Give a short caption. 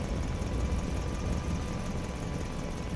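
Toy trucks' engine sound, a steady idling rumble.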